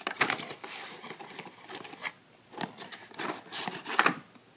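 Cardboard and plastic packaging of a CPU retail box being handled: irregular rustling and crinkling as the stock heatsink and the box's paper inserts are taken out, the loudest rustle about four seconds in.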